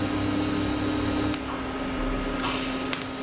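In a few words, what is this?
TIG welder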